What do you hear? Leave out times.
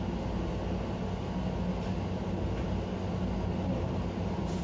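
Steady low machine hum, like a running household appliance, with a few faint brief rustles.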